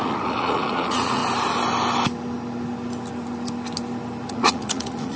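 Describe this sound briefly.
Tools and copper tubing being handled and scraped over a steady low hum.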